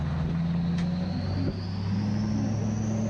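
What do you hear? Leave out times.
LBZ Duramax 6.6-litre V8 turbodiesel pulling under acceleration, its turbocharger whistle rising steadily in pitch over the engine's low drone.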